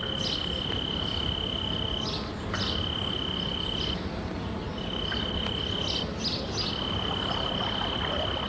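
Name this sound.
insect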